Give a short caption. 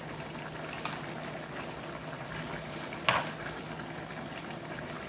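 Pots of food simmering on a stovetop, a steady bubbling hiss, with a few sharp clinks now and then.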